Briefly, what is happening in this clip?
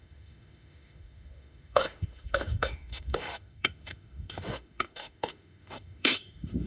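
Aluminium cooking pots, a metal sieve and a metal ladle clinking and knocking as they are handled and set down.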